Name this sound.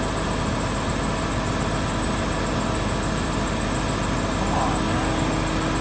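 crane engine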